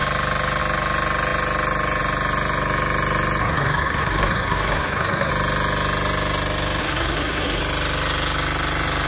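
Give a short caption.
MWG 6500 diesel welding generator running steadily with a knocking diesel clatter while powering stick welding. The hiss and crackle of the welding arc mix in.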